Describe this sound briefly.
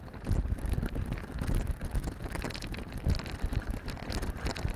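Rumble and rattle of a moving golf-course carrier's wheels rolling over grass and a tarmac path.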